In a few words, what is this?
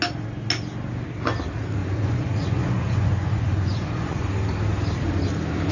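metal tapping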